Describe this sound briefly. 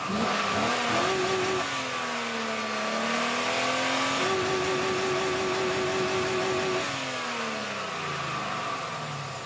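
GM 5.3-litre V8 being revved repeatedly, its pitch rising and falling.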